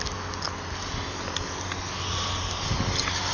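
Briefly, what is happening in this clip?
Radio-controlled P-47 Thunderbolt model plane's motor and propeller whining, growing louder as it flies in on a low pass.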